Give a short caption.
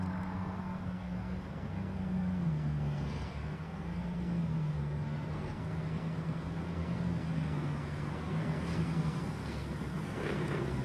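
Engine of a British Army tracked engineer vehicle carrying a pipe-fascine bundle as it drives, the engine note rising and falling repeatedly as it is revved and eased off.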